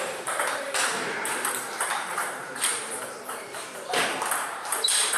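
Table tennis rally: the sharp pock of the ball struck back and forth off the players' bats and the table, about once a second.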